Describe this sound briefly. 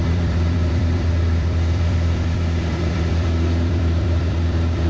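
Van's RV-7 light aircraft's piston engine and propeller droning steadily in flight, a constant low hum with little change in pitch or loudness.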